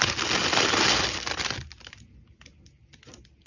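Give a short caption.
Plastic packaging bags crinkling and rustling as items are handled in a cardboard shipping box, with sharp clicks and taps in the first part.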